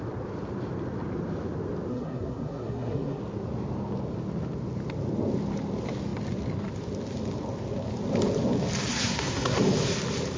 marshland Staten Island
quiet ambience and distant tugboat horn
9 January 2012, 14:34